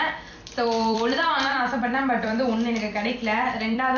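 A woman speaking, with a brief pause about half a second in.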